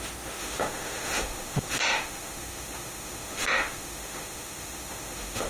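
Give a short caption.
Chef's knife cutting through firm root vegetables and knocking down onto a cutting board: a handful of separate, unevenly spaced cuts.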